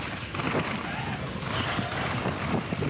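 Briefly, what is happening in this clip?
Mountain bike tyres rolling and scrabbling over a loose dirt and gravel trail at speed, with a steady rush of wind over the microphone.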